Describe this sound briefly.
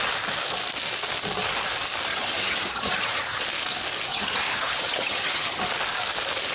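Clear plastic food-prep gloves crinkling as hands toss shredded cabbage, carrot and herbs in a stainless steel bowl: a continuous rustle dotted with small ticks.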